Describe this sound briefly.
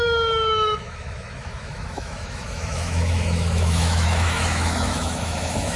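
An emergency vehicle's siren sliding down in pitch in a slow wail.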